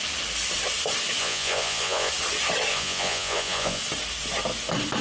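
Seasonings and browning sizzling in a hot pot, a steady hiss. About four and a half seconds in, a utensil starts stirring, with quick knocks and scrapes against the pot.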